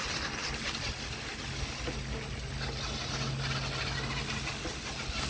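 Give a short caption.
A child's electric balance bike rolling along a dirt and leaf-covered trail.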